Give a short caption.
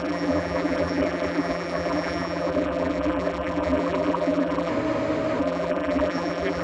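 Engine lathe running steadily while a grooving tool cuts rings into a spinning metal bar for a hose barb: a steady metallic whine over machine noise.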